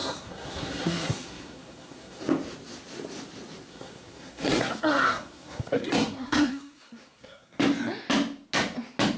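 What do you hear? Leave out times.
Sharp joint cracks from a chiropractic neck and upper-back adjustment, with breaths in between.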